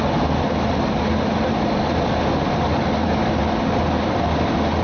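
Steady, unbroken low rumble of a standing train's engine running at idle.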